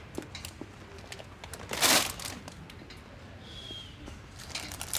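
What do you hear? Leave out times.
Supermarket handling sounds: snack packets crinkling and a shopping trolley being pushed, heard as a few short rustling bursts over a steady low background.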